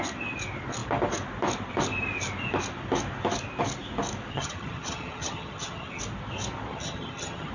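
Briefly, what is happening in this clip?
Dressmaking scissors cutting through cotton print fabric.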